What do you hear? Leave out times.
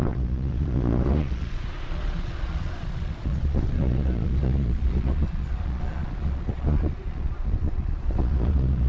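Strong wind buffeting the camera microphone.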